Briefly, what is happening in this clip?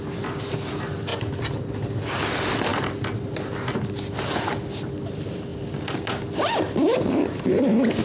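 Irregular rustling, scraping and clicking of things being handled.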